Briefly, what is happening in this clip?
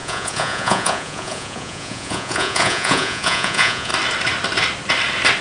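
Small metal construction-set parts (perforated strips, long screws and nuts) clinking and clicking as they are handled and fitted together.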